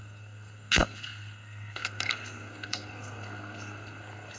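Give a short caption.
Three shots from an FX Impact X .25 regulated PCP air rifle, heard from the target end of a 50-yard range, each a sharp crack.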